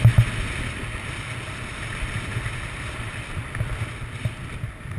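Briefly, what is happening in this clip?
Skis sliding and scraping over packed snow on a downhill run, with wind buffeting the microphone.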